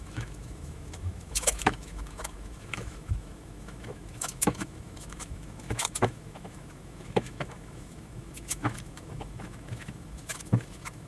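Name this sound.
brass sheet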